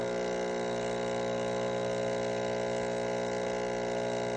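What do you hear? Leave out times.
Espresso machine pump humming steadily while pushing water through the coffee puck during the shot.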